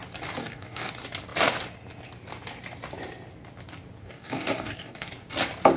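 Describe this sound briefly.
A few light clicks and knocks.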